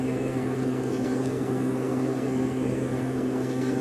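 Backpack motorized mist blower's small two-stroke engine running steadily, blowing insecticide spray out through its extension tube.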